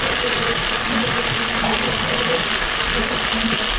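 Chicken and okra sizzling steadily in a pan, with a little water just added to start a broth.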